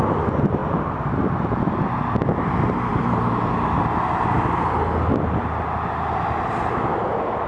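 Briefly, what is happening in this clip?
Classic and vintage cars driving past one after another, engines running at low speed with tyre noise.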